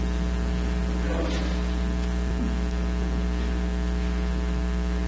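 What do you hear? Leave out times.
Steady electrical mains hum with many evenly spaced overtones.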